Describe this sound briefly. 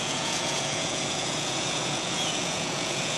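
Small DC motors in a Tamiya gearbox driving a line-following robot's wheels: a steady mechanical whir.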